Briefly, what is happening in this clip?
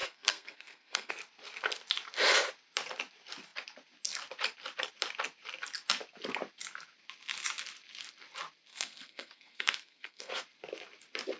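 Close-miked chewing and biting of cream-filled waffles: a dense run of small wet mouth clicks, smacks and soft crunches, with a few louder bites.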